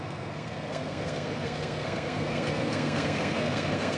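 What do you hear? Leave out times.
Narrow-gauge diesel locomotive SLB 73 hauling a passenger train past at close range. The engine's steady running is heard as it approaches.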